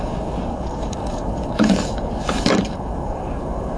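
Two sharp knocks about a second apart on the steel roof of a narrowboat as a frozen rope is handled, over a steady low rumble.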